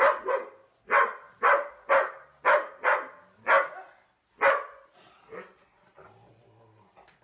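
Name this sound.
dog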